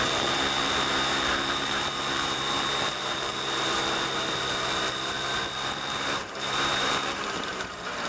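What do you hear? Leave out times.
Piaggio Vespa Bravo moped's 50 cc two-stroke engine running with a buzzing note, getting louder as it comes closer.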